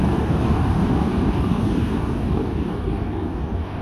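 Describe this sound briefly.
Heavy surf of a rough sea breaking and washing in, churned up ahead of a typhoon, in a continuous noise that swells and eases. Wind noise buffets the microphone throughout.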